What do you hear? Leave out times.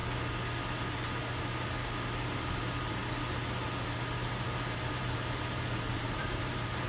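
Vacuum pump of a neon tube processing plant running steadily: an even, unchanging low mechanical hum.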